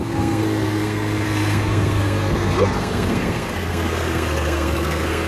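Speedboat engine running steadily at speed while towing a banana boat, with wind and water rushing past. Its low tone drops about three and a half seconds in.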